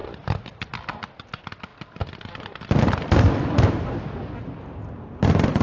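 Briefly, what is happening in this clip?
Fireworks display: aerial shells bursting with heavy booms and crackle, and quick strings of sharp pops.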